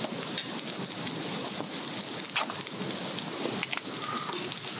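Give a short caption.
Wood fire crackling steadily in a fire stand, a dense patter of small crackles with a few sharper pops.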